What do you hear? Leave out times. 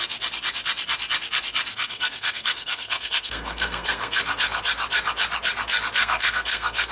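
Lemon rind rasped quickly up and down a flat metal grater standing in a stainless steel bowl.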